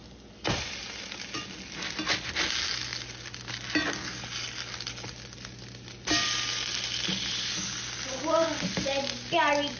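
Egg-dipped bread slices sizzling as they fry in a nonstick pan, with a few light taps and scrapes of a spatula turning them.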